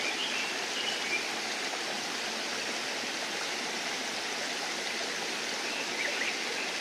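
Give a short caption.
A steady rushing, water-like noise carries on throughout.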